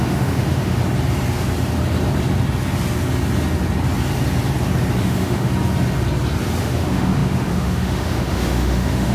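A lobster boat's engine running at a steady, even drone while the boat is underway, with water rushing along the hull and wind hiss over it.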